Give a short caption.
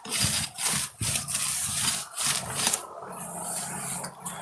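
Paint roller on an extension pole rolling and scraping along the lower edge of a shed wall as it spreads waterproofing coating: a run of irregular scrapes, rubs and light knocks.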